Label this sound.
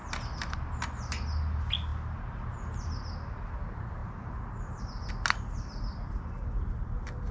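songbird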